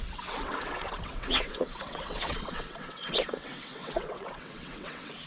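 Water sloshing and lapping close by, with a few sharp clicks and knocks scattered through, loudest about one and a half seconds in and again around three and a half seconds.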